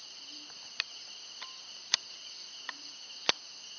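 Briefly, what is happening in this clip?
A steady, high-pitched chorus of insects chirring, with several sharp clicks at irregular intervals that stand out as the loudest sounds.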